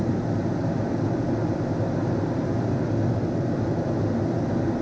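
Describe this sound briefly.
Steady cabin noise of a Boeing 777-300ER heard from a window seat: the drone of its GE90 engines and rushing air, unchanging and without breaks.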